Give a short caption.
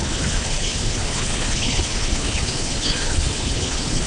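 Outdoor bush ambience: a steady low rumble of wind on the microphone, a faint steady high insect hum, and a few short, scattered bird chirps.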